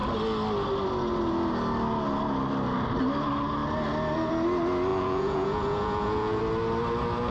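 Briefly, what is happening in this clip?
Race car engine running hard, heard from under the car.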